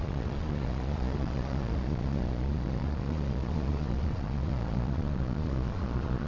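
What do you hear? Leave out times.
Steady wind rush on a car-mounted camera's microphone over road and engine noise while driving.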